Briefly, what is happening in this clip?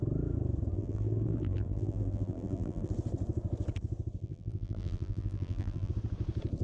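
Dirt bike engine running at low speed as it is ridden through tall grass and brush, its revs rising and falling with the throttle.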